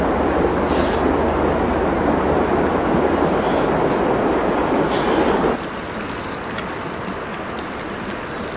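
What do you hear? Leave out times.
Steady rushing noise like running water.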